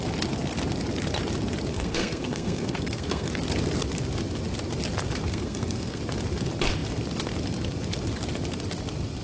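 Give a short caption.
Wood fire crackling: a steady soft hiss with irregular sharp pops and snaps, a few of them standing out well above the rest.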